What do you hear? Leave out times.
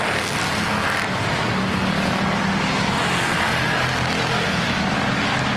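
Street stock race cars' engines running steadily as the cars race around the oval track, a loud continuous drone.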